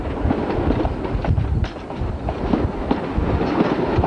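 Narrow-gauge railway passenger coaches rolling past and away, their wheels clicking and clattering irregularly over rail joints and pointwork over a steady low rumble.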